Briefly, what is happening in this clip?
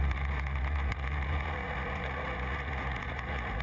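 Quad (ATV) engine running steadily while driving along a field track.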